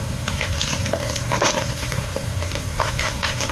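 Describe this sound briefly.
Hands squeezing and kneading thick bar-soap lather in a bowl of soapy water: faint, irregular wet squelching and crackling of the foam.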